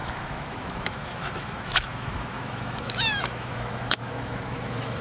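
A gull calling with a quick series of mewing, downward-sliding notes about three seconds in, over a steady low rumble and a few sharp clicks.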